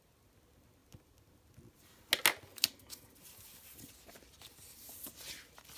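Canadian polymer banknotes being handled: after a quiet start, a few sharp snaps about two seconds in, then a crinkly rustle as the bills are pulled out and spread out.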